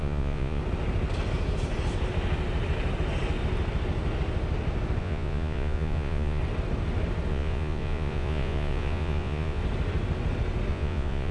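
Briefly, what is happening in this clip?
Honda MSX 125 motorcycle on the move in traffic: its small single-cylinder four-stroke engine and road noise under a heavy, steady rumble of wind on the microphone.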